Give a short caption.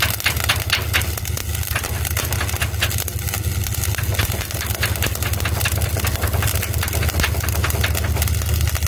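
Stick (shielded metal arc) welding arc crackling steadily during an overhead 4G weld, over a steady low hum.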